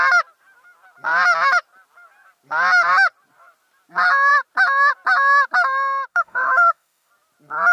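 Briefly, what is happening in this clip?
Canada goose call blown by a hunter: rapid runs of short honks, a few drawn out longer, broken by brief pauses. The calling is meant to bring a flock of Canada geese in to the decoys.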